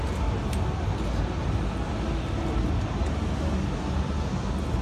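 Exhibition-hall ambience: a steady low rumble with indistinct crowd chatter mixed in.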